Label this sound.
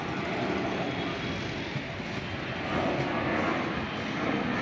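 road traffic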